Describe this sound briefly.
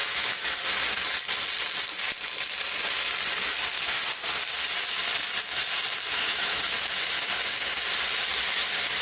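Cabbage, carrot and shimeji mushrooms sizzling as they fry in a stainless steel pot.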